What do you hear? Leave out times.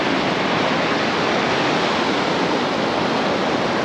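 Steady rushing of ocean surf breaking on a beach.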